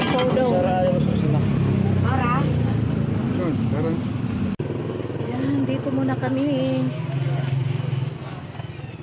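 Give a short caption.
Street noise of engines and indistinct voices.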